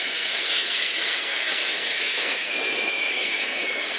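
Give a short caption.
Lockheed U-2's F118 turbofan jet engine running at idle with a steady high whine and rushing noise.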